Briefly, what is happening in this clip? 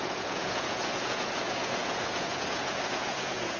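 Old Cicoria belt-driven threshing machine running steadily at full working speed: a dense, even mechanical clatter and rush, with a faint steady hum underneath.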